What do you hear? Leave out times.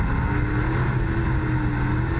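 Dirt-track race car engine heard from an onboard camera, running hard and loud.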